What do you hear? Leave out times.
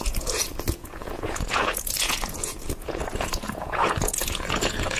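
Close-miked eating sounds: crunchy bites into breaded fried food and glazed fried chicken, with chewing and noodle slurping, a dense run of irregular crisp crunches throughout.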